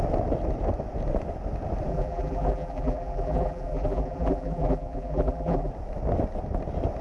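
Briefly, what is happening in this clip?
Wind buffeting the microphone over a steady rumble of road and drivetrain noise from a flatbed tow truck travelling at speed, heard from the motorcycle strapped on its bed.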